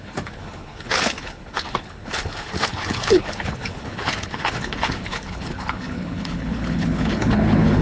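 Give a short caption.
Close-up crinkling of a paper food wrapper and small clicks of eating.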